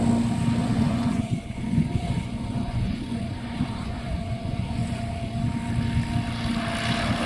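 P-51 Mustang's V-12 piston engine and propeller running at taxi power: a steady drone with a low hum. It grows louder and harsher about seven seconds in.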